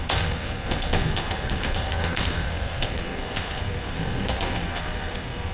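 Typing on a computer keyboard: irregular keystroke clicks, a few a second, with short pauses between bursts.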